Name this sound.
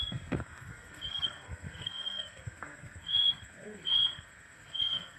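parakeet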